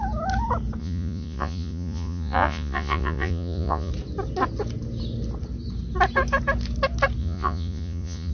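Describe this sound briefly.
Hens clucking with scattered short calls while pecking kernels off a hand-held corn cob, their beaks tapping and clicking on the cob in quick irregular strokes.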